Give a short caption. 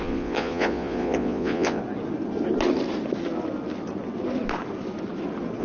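Baseballs popping into catchers' leather mitts in a busy bullpen, several pitchers throwing at once. Sharp pops come at irregular intervals, three of them loud and the rest fainter from farther down the line.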